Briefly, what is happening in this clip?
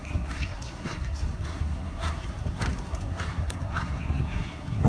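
A horse's hooves striking the ground in a steady, even beat as the mare moves.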